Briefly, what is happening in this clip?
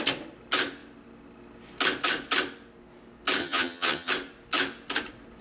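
IBM Selectric II electric typewriter typing: its typeball element strikes the paper in quick runs of sharp clacks broken by short pauses, over the steady hum of its running motor.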